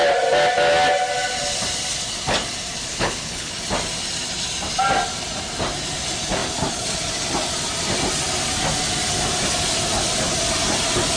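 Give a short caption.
Steam locomotive backing slowly tender-first.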